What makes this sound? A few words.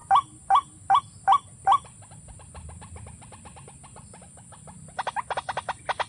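rail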